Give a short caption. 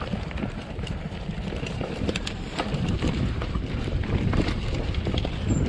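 Full-suspension mountain bike ridden over a dirt forest trail: tyres rolling on the dirt in a steady rumble.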